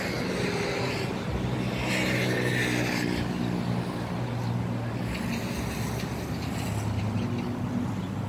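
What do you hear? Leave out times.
Motor vehicle engines running.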